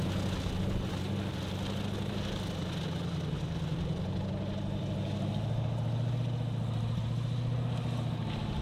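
Formula offroad buggy's engine running loud and steady under throttle, its pitch shifting slightly, with a lower note coming up about five seconds in.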